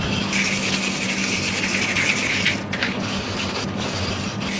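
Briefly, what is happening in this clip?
Work on a small wooden hammer handle. First comes a run of quick cutting strokes from a hand edge tool shaving the wood.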